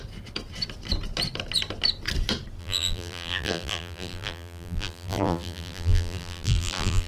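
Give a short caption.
Small handling noises from a mains cord being screwed into the terminals of a USB wall socket: irregular clicks, taps and scrapes of a screwdriver and the plastic-and-metal socket on a work mat.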